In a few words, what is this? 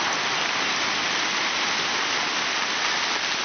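explosion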